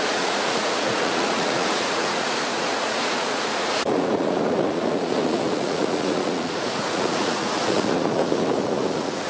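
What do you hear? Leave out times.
Rough sea in strong wind.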